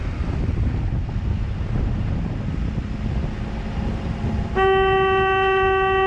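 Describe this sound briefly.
Car driving on a winding mountain road, a steady low rumble of engine and tyre noise.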